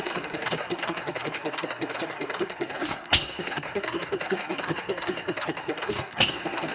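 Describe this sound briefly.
1919 Jaeger hit-and-miss engine running while driving two ice cream freezers by belt.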